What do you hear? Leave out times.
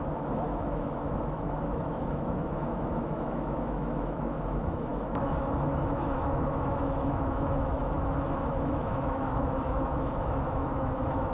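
Steady rush of wind on the microphone with bicycle tyres humming on asphalt, from a bike riding along a paved road.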